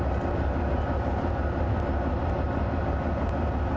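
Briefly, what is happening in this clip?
GE C44AC diesel-electric locomotive (V16 GE 7FDL engine) running steadily, a deep, even engine sound with a steady whine over it. A few faint clicks come through now and then.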